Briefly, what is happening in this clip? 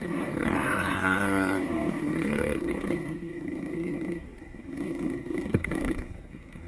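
Dirt bike engine running under way, its pitch rising and falling again and again as the throttle is worked, with a few sharp knocks from the bike along the way.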